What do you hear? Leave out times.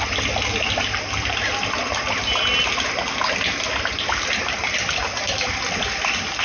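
Water trickling steadily from a pipe into a pond.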